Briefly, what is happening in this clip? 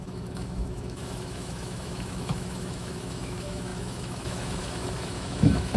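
Pot of chicken broth boiling on the stovetop.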